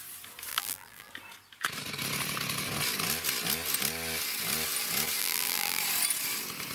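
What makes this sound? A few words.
chainsaw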